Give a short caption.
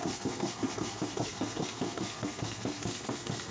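Homemade two-cylinder gamma-configuration Stirling engine running with a steady, rhythmic knock from its pistons and linkages.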